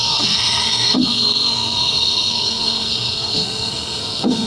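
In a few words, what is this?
ABS pump motor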